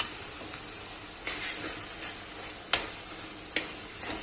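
Ground beef and onion filling sizzling steadily in a stainless steel pan as it is stirred with a spoon, the spoon clicking sharply against the pan about five times.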